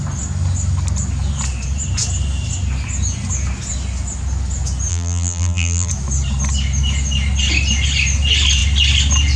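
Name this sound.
weaver bird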